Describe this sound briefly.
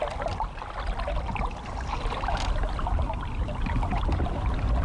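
Water splashing and lapping.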